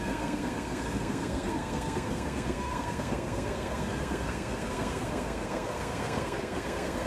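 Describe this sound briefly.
A long train's wagons rolling past without a break, the wheels clattering over the rails, with a thin steady high whine running through it.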